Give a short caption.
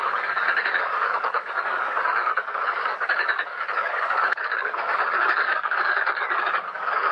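A dense breeding chorus of many black-spotted pond frogs croaking together, with calls overlapping into a continuous din.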